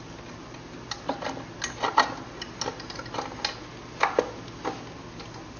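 Light, irregular metallic clicks and taps as a length of wire is worked loose and pulled out from around the gear train of a Triumph Spitfire 1500 single-rail gearbox, the wire and gears knocking against the cast-iron case. The sharpest clicks come about two and four seconds in.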